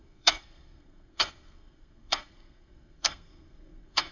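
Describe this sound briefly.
A clock ticking slowly.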